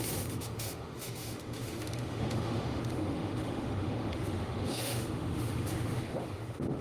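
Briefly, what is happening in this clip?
Close rubbing and rustling of hands working among the wiring and component leads of a tube amp chassis, coming in several bursts.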